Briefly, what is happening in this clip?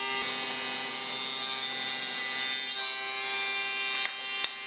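Combination jointer-thickness planer running, its spinning cutterhead giving a steady whine over the hiss of wooden boards being planed.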